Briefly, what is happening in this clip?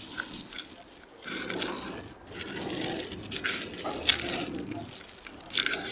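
Broken slate pencil pieces clicking, clattering and scraping against each other as handfuls are stirred in a bowl of wet clay and raked through a pile on concrete, in several spells of dense clicking.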